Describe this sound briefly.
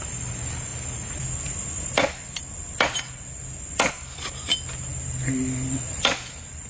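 Meat cleaver chopping a snake into pieces on a round wooden chopping block.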